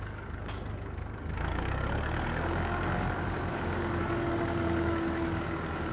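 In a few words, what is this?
tractor engine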